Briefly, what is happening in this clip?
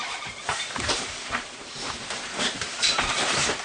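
Gear and clothing being handled.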